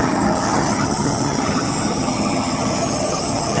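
Hand-held butane torch burning with a steady hiss as its flame is passed over wet acrylic paint.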